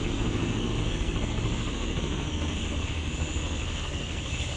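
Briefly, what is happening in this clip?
A vehicle engine idling steadily, slowly growing fainter.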